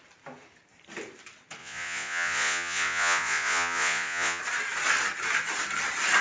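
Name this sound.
wall rubbing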